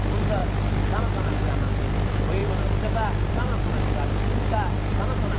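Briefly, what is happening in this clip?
A man talking steadily over a loud, constant low hum, with a thin high-pitched whine.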